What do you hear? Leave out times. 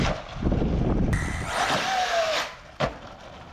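Arrma Typhon 6S RC buggy's brushless motor whining in about four throttle bursts, the whine falling in pitch as each burst eases off.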